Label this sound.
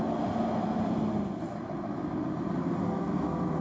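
vehicle convoy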